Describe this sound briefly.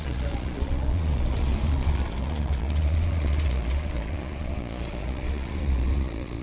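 Outdoor street ambience: a steady low rumble of traffic and wind on the microphone, with faint voices of passers-by.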